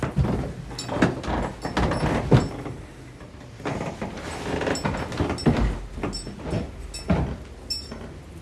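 Irregular knocks, bumps and shuffling of people moving about and settling into seats, a few sharp clacks standing out among softer scuffs.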